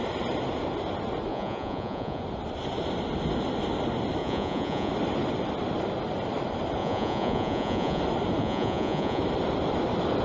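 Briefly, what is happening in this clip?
Sea surf washing and foaming against the rocks below, with wind on the microphone.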